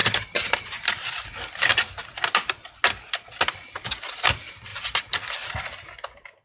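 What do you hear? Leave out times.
Plastic snap clips on a Dell Inspiron 3593 laptop's base cover clicking and cracking loose as a plastic pry tool is worked along the seam.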